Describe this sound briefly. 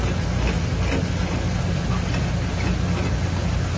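Steady low machinery hum with an even rushing hiss from an evaporative condenser's newly installed water pump running as water fills the unit.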